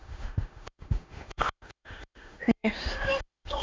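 Wireless microphone signal at long range: walking and wind noise with crackle that cuts out to dead silence several times, the transmitter breaking up near the limit of its range. A man's voice calls a name near the end.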